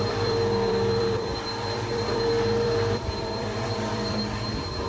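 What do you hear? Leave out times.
Bissell PowerForce Helix upright vacuum cleaner running steadily while it is pushed back and forth over a rug, its motor holding a steady whine under the rush of air.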